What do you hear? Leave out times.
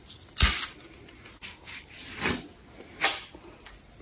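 Bicycle cable cutters snipping through the rear derailleur's steel shift cable.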